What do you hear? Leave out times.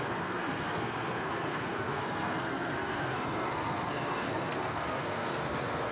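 Shallow, rocky stream running steadily: an even, continuous rush of flowing water.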